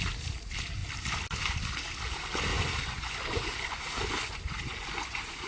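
Bare feet splashing through shallow water, in quick irregular splashes over a low rumble.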